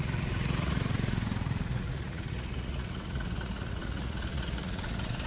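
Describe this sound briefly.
Wind buffeting the microphone on a moving BMW C-Evolution electric scooter.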